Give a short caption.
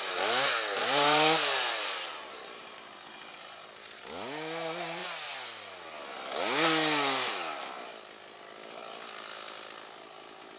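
Two-stroke chainsaw revved again and again, the engine note climbing and falling with each throttle surge: single revs early on.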